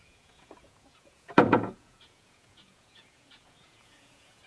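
A single short clatter about one and a half seconds in, with a few faint chirps scattered afterwards.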